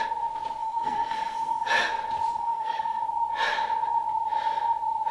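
A young woman breathing heavily, with four loud breaths nearly two seconds apart, over a steady high ringing tone.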